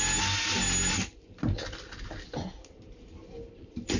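Cordless drill running at a steady speed for about a second, then stopping. A few light knocks follow, with a quick run of sharper knocks near the end.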